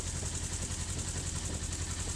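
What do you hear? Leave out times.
Tour boat's engine running at a steady speed: a low, even drone with a fast pulse that holds unchanged.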